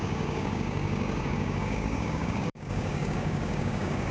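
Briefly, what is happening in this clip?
Motor vehicle engine running steadily at idle.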